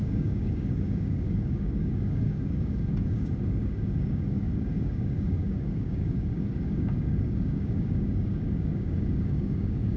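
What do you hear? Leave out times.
Jet airliner cabin noise at a window seat in flight: the steady roar of the engines and airflow.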